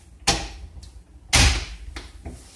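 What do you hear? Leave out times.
Clicks and knocks of a door being handled and opened.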